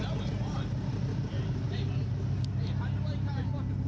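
A sports car engine idling steadily close by, with no revving.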